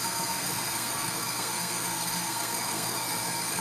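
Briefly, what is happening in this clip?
Metal lathe running with a steel pulley blank spinning in the chuck.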